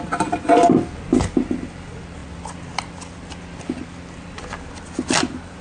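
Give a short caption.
18650 lithium-ion cells being handled.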